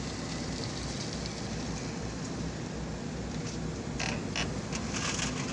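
Diesel engine of a Sumitomo SH210 hydraulic excavator running steadily while it loads rubble into a dump truck, with a short run of clattering knocks about two-thirds of the way in.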